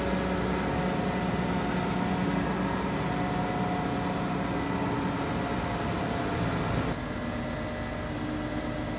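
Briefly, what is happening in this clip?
Mobile truck crane's diesel engine running steadily while lifting a load, with whining tones over it that change pitch now and then.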